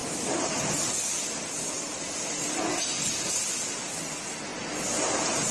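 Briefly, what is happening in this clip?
Multi-roller sheet-metal leveling line running on test.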